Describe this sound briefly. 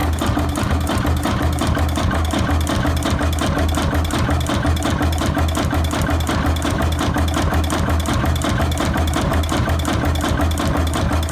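1951 Ruston & Hornsby 1HR single-cylinder diesel stationary engine running steadily at about 325 rpm, slow for an engine rated at 550 rpm, with an even rhythmic beat.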